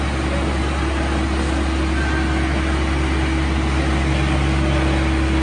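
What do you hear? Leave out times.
Diesel engine idling steadily at a constant speed: a low drone with a steady hum above it, from the trailer's running refrigeration unit or the tractor hitched to it.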